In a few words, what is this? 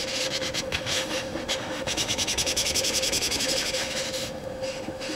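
marker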